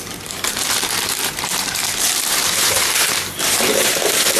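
Clear plastic packaging bags crinkling in irregular crackles as bagged cables and a GPS antenna are handled.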